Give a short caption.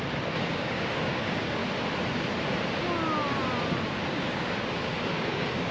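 A waterfall: a steady, unbroken rush of falling water.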